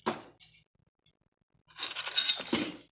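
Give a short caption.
Metal right-angle squares clinking and clattering against each other and the bench as they are handled and set down, in a few short bursts.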